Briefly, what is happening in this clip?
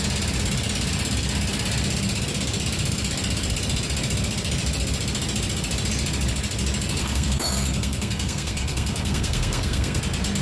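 Mountain bike's rear freewheel ratchet clicking as the drivetrain is turned during a teardown.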